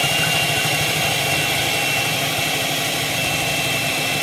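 Electric hand mixer running steadily, its beaters whipping egg whites with sugar in a stainless steel bowl, with a constant high motor whine.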